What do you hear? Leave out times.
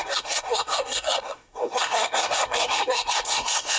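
A Type 4 engine cylinder being lapped by hand onto its cylinder head with rubbing compound.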